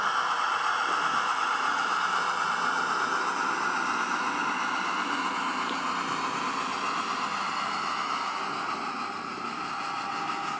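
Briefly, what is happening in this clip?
Diesel engine sound from the DCC sound decoders of 00 gauge model locomotives, played through their small onboard speakers.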